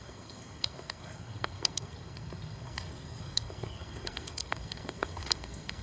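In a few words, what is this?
outdoor ambience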